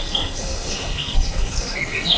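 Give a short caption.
Small birds chirping.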